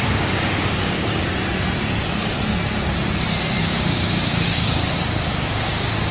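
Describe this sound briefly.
Steady traffic noise from cars, motorcycles and a bus running on the street, mixed with the low diesel drone of the Batara Kresna railbus rolling slowly along the roadside track.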